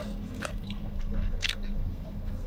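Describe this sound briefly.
Close-up chewing and biting of food, with irregular crunchy, wet mouth clicks, over a steady low hum.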